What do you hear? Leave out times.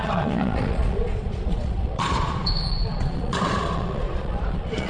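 Pickleball paddles hitting a plastic ball over and over in irregular rallies, a string of sharp pops through the whole stretch, heard in a gymnasium along with the voices of players and onlookers.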